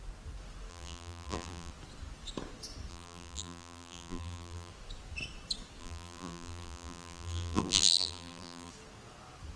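Tennis rally on a hard court: sharp racket strikes and ball bounces about once a second, the loudest a close forehand hit near the end, followed by a short scuffing burst.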